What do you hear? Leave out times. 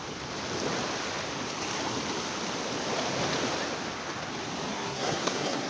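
Small sea waves washing in and breaking on a pebble beach, rising and falling in surges.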